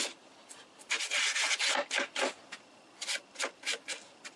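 Paintbrush stroking paint onto book-page paper petals: faint, scratchy short strokes, a few a second, in small groups with brief pauses.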